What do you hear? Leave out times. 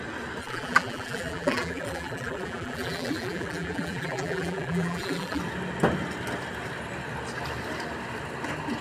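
Street-stall ambience: a steady hum of traffic and background voices, with a few sharp clinks of utensils against steel pani pots.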